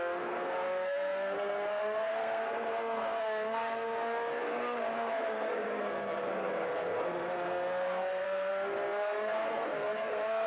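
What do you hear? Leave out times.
Four-cylinder Mini-Stock race car engine heard from inside the car at racing speed.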